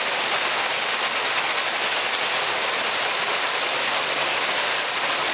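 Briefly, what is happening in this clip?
A single stream of water falling from a stone spout and splashing into a shallow pool: a steady, even rush of falling water.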